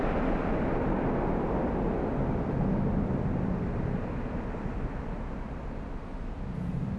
Dinant, Belgium - Charlemagne bridge
Sound of people driving above, from the inside of the bridge. Its the tallest bridge of Belgium.
29 September 2017, ~11:00